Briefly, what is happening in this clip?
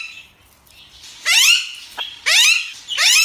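Green parakeet screeching over and over.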